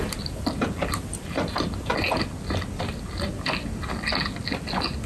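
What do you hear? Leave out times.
A person chewing a mouthful of sushi roll close to the microphone.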